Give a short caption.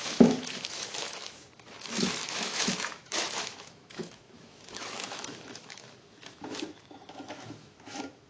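Clear plastic bags of fittings crinkling and rustling as they are handled, in irregular bursts, mixed with clicks and knocks of hard plastic cistern parts.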